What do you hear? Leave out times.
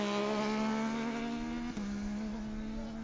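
Two sport motorcycles, a Yamaha MT-09 and a Kawasaki Ninja 600R, accelerating hard from a drag-strip launch.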